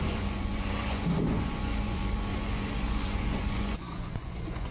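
Steady room noise with a constant low hum and one brief short sound about one and a half seconds in. About four seconds in it cuts off and gives way to quieter surroundings with a few sharp knocks.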